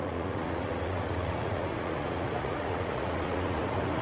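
Steady low drone of a lash-up of GE Dash 9-40CW diesel locomotives approaching in notch 8, heard from a distance.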